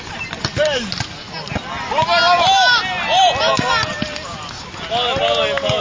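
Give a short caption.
A volleyball being played in a rally: sharp slaps as hands and forearms strike the ball, several times, with voices calling out across the sand in between.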